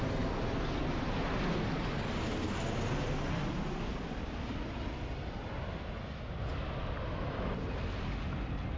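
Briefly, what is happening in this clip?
Military aircraft flying low overhead.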